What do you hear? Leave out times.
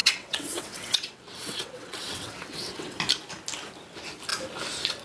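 Eating sounds from people chewing braised pork back ribs and kimchi.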